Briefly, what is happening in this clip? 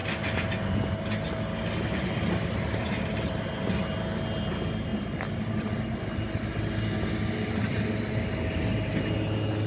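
A vehicle engine running steadily, a low hum whose pitch drifts a little, with a few scattered knocks.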